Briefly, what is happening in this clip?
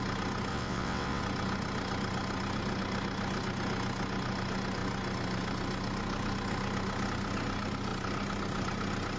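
Engine idling steadily with an even, continuous note.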